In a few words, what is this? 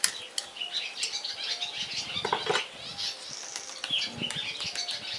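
bird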